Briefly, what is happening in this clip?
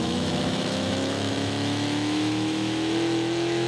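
A pulling vehicle's engine run hard down the track.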